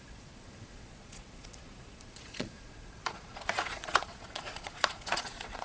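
A quiet stretch, then a single tap a little under 2.5 s in, followed by a run of sharp clicks and papery rustles as a folded instruction leaflet is pulled out of a stiff plastic packaging tray.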